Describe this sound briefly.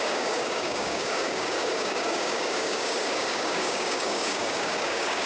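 R62A subway train running at speed, with a steady loud noise of wheels on rail throughout.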